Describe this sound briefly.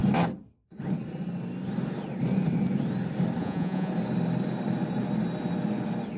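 Cordless drill boring up through the keel flange's bolt holes into the hull bottom, re-drilling the holes that were filled with thickened epoxy.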